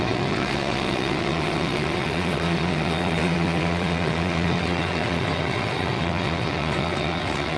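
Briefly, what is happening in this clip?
Scania DC9 9.3-litre five-cylinder diesel of a Scania K280UB bus, heard from inside the passenger cabin as the bus drives.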